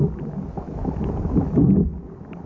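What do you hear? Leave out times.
A loaded canoe being towed on a line upstream through shallow river water: water rushing and sloshing along the hull in irregular surges, with wind buffeting the microphone.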